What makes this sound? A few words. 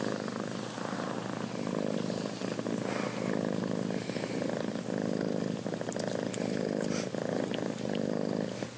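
cat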